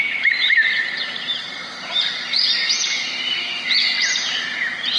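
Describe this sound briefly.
Small birds singing.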